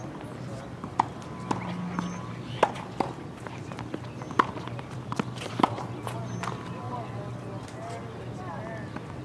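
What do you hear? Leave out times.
Tennis rally on a hard court: the ball struck by rackets and bouncing, a series of sharp pops at uneven spacing.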